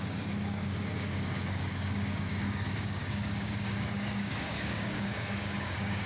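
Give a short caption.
Diesel locomotive horn sounding the grade-crossing signal.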